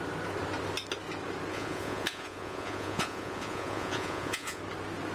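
A steel spoon clinking and scraping against a metal idli steamer plate as steamed potato pieces are lifted out: several sharp clinks at irregular intervals over a steady low hum.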